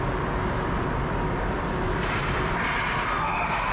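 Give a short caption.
Ice hockey rink sound during play: a steady wash of rink noise.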